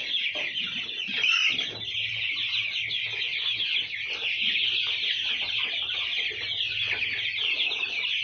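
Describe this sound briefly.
A flock of 27-day-old Sonali chicks peeping continuously, a dense chorus of overlapping high-pitched cheeps, with a few single calls standing out louder now and then.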